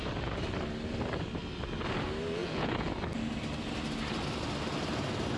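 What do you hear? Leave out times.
Yamaha YZ250 two-stroke dirt bike engine under way, revving up again and again in rising sweeps as the rider accelerates and shifts. Heavy wind rush on the helmet-mounted camera runs under it.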